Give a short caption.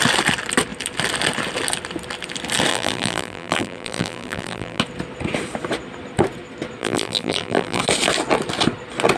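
Clear plastic wrap crinkling and crackling as hands pull and tear it off a cardboard shipping box, with many irregular sharp clicks.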